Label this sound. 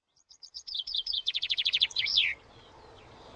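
bird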